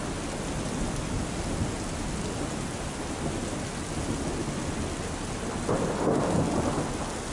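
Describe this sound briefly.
Heavy rain falling steadily, with thunder.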